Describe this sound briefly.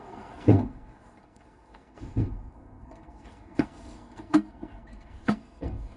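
Wardrobe doors on concealed cabinet hinges being handled, making about six separate wooden knocks and clunks.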